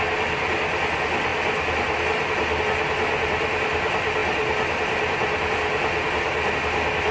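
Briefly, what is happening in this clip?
Leyland National bus's diesel engine on a cold start.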